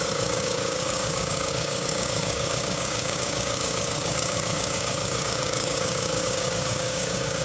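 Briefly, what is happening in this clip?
Model steam locomotive chassis running on the bench, fed through a hose: a fast, steady exhaust beat and clatter from its cylinders and valve gear, with a steady whine over it.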